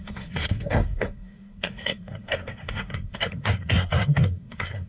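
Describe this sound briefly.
Many small irregular clicks and taps of fingers threading a nut onto a 5/16-inch bolt through a wooden cabinet door, hand-tightening it, with a steady low hum underneath.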